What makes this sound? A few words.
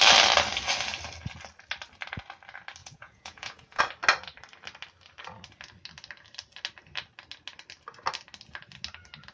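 frying oil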